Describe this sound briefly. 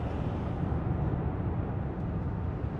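Steady low road and engine noise heard inside the cabin of a moving Rolls-Royce.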